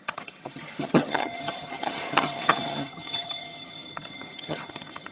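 Knocks, clicks and rustling of someone shifting about in a car's front seat and getting out, the sharpest knocks about a second and two seconds in. A faint steady high tone sounds from about a second in.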